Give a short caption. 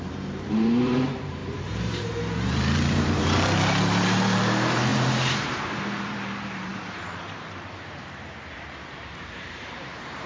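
Mercedes-Benz SLR McLaren Stirling Moss's supercharged V8 accelerating away several times, its pitch climbing in steps through the gears.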